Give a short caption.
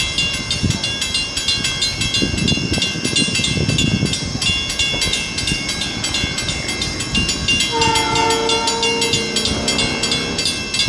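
Insects chirr steadily over a low rumble from the distant approaching train.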